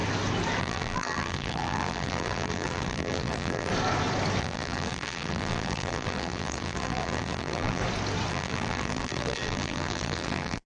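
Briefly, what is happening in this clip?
Arisa pitha frying in hot oil in a steel kadhai, giving a steady sizzle.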